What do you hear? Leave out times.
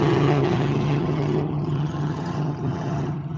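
Several demolition derby cars' engines running and revving up and down under load.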